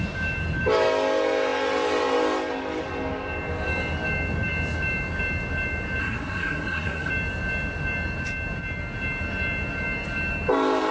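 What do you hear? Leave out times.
Horn of Union Pacific 1943, an EMD SD70ACe diesel locomotive, blowing three long blasts as the train approaches along a street.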